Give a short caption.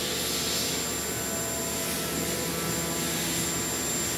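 Mazak VCU 500A 5X five-axis CNC vertical machining center running a cut, with a steady high whine over machine hum and the hiss of coolant spraying inside the enclosure that swells and fades.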